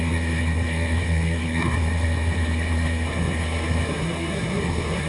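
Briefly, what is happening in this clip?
Single-engine propeller aircraft engine droning steadily, heard inside the small cabin.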